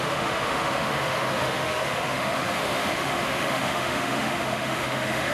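Diesel engine of an International Harvester farm-stock tractor running hard at a steady pitch under full load as it drags a weight-transfer pulling sled.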